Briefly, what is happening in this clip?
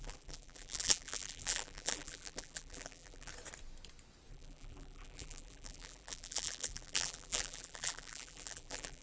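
Foil wrapper of a Panini baseball card pack being torn open and crinkled in the hands, with the cards handled.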